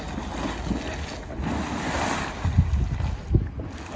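Small hot-spring vent in a rock cone hissing and spattering as it spouts steam and water, the hiss swelling around the middle. Wind on the microphone adds a few low thumps in the second half.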